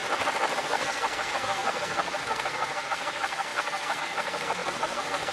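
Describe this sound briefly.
MTH Blue Comet model train rolling along its track: a steady rattling rumble of wheels and motor with a fast, even clicking rhythm.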